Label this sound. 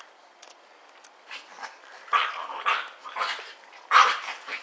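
dog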